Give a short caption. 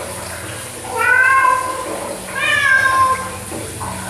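Domestic cat meowing loudly and repeatedly, each meow falling in pitch.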